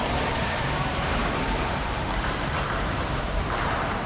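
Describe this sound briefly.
Table tennis ball clicking off rubber bats and bouncing on the table through a rally: repeated short, sharp ticks at an uneven pace, over a background of voices in the hall.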